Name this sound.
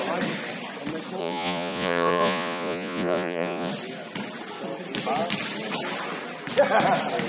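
buzzer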